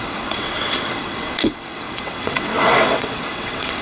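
Trading cards being handled: a sharp click about one and a half seconds in, a few light taps, and a soft swish of cards sliding around three seconds in.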